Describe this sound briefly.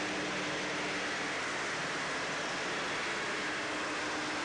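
A long set of V/Line Sprinter diesel railcars approaching and passing close by, with their engines running and steady wheel and rail noise.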